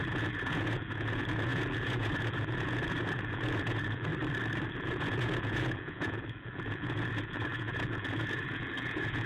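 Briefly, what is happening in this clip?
Off-road race car's engine running hard under load, heard loudly from inside the cockpit, with many short clicks and rattles over the rough dirt track.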